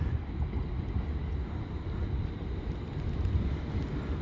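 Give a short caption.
Low rumble of a train at a station, slowly growing louder.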